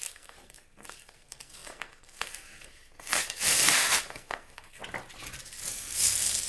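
Backing liner being peeled off a Post-it adhesive dry erase sheet: crinkling and rustling as the liner comes away, with louder stretches of peeling about three and a half seconds in and near the end.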